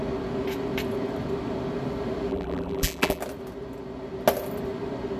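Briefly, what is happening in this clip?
Hammerstone striking a stone held for knapping, percussion flaking.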